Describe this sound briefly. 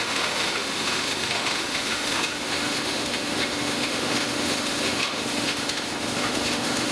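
Heizohack wood chipper running and chipping logs: a steady, loud machine noise with a few sharper knocks as wood is fed through and chips are blown out of the chute.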